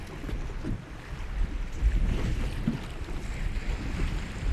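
Wind buffeting the microphone in gusty low rumbles, with water lapping against a boat hull.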